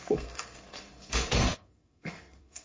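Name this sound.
chip bag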